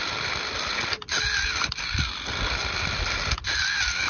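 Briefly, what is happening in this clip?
Small electric gear motor and gearbox of a homemade remote-control model tractor whining and grinding as it strains to pull a loaded trolley through loose sand. It stops and starts again many times as it is driven back and forth to cut a track, its wheels digging in.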